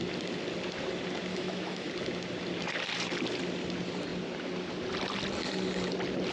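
Steady low hum of a small boat motor over the lapping of water against the hull, with two brief hissing bursts, one about halfway through and one near the end.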